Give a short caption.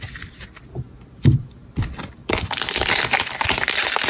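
Magic: The Gathering trading cards handled in the hands: faint rustles as cards are flipped through.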